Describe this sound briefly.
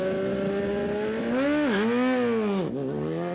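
Sport motorcycle engine launching off the drag-strip start and accelerating hard through the gears: the pitch climbs.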